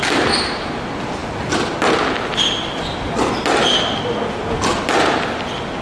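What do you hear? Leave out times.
Squash rally: the ball smacking off racquets and the front wall in a steady back-and-forth, each hit echoing in the court, with short high squeaks of court shoes on the wooden floor between hits.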